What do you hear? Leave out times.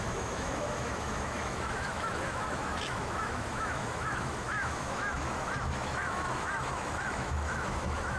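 An animal calling.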